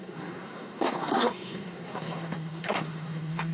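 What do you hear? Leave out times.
Handling noise from unboxing a laptop: sharp clicks and knocks as a plastic AC power adapter and its cable are turned over in the hand.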